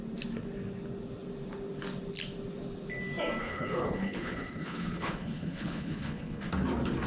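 Lift arrival chime: two steady tones, a higher then a lower, about two and a half seconds in. Near the end the lift's sliding doors open.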